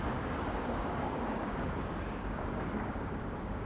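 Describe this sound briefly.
Long Island Rail Road Kawasaki M9 electric train running into the station: a steady rumble of wheels on rail.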